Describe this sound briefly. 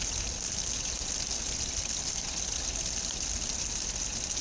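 Water pouring steadily from a lion-head wall fountain's spout and splashing into a metal trough below.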